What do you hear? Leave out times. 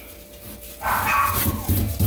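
Channel-lock pliers and a plastic slip nut on a sink drain tailpiece being loosened: sharp clicks and knocks.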